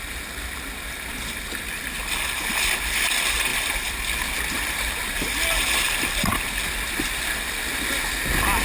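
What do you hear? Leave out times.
Water rushing and splashing around a plastic kayak on a river, over a steady low rumble.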